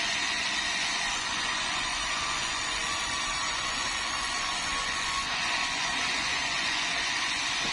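Sawmill vertical band saw running and ripping a meranti timber beam: a steady, even noise of the blade cutting, with a faint constant high tone.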